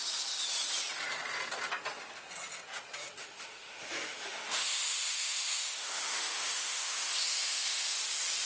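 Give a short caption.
East Broad Top steam locomotive venting steam: a loud, continuous hissing that swells and fades.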